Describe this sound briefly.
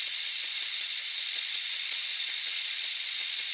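Makita trim router on a CNC machine running with a 1/8 inch bit, drilling peg holes.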